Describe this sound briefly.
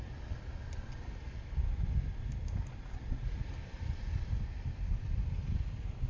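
Wind buffeting the microphone of a bicycle-mounted action camera while riding on a paved road: a low, fluctuating rumble.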